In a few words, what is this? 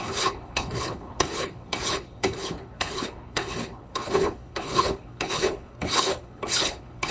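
metal file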